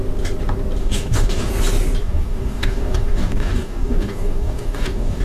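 Scattered clicks and a short scrape, about one and a half seconds in, from a plug-in circuit board being pressed and worked into its edge connector in an HP 4261A LCR meter, to seat it fully. A steady low hum runs underneath.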